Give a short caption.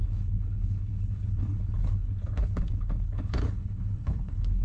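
Steady low engine and road rumble of a Chevy Suburban, heard from inside the cabin.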